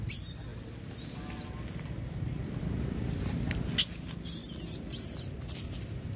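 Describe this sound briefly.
Young long-tailed macaque squealing.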